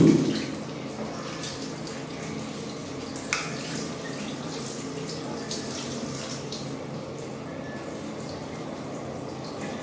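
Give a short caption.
Handheld shower head spraying water steadily onto a baby monkey's fur and a plastic toilet lid.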